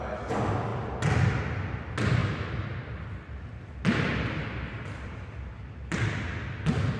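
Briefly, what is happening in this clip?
A basketball bouncing on a hardwood gym floor, about eight separate bounces at irregular intervals, each ringing on in the hall.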